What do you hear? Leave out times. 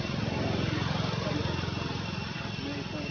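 A person speaking briefly.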